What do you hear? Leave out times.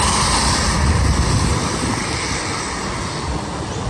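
Cars passing one at a time on a wet road, each a swelling and fading hiss of tyres on water, four in all. Wind rumbles on the microphone underneath.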